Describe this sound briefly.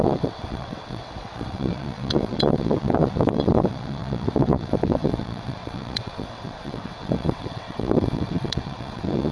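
Wind buffeting the microphone in irregular gusts, with a few short sharp clicks.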